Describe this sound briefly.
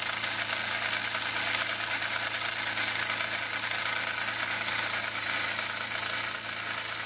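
1937 Hobbies SE2 toy steam engine running fast and evenly: a steady hiss of exhaust steam with a rapid, even chuff from its single brass cylinder.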